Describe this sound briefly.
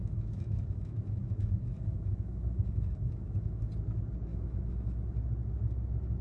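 Car engine and road noise heard from inside the car: a low steady rumble while stopped in traffic.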